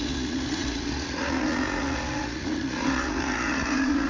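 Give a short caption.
Motocross bike engine heard from the rider's onboard camera during a race, revving up and down as the throttle opens and closes, with wind noise and a few sharp knocks.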